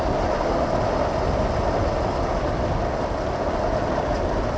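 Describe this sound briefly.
Honda CB500X parallel-twin motorcycle cruising at a steady road speed, its engine running under constant wind rush over a helmet-mounted camera.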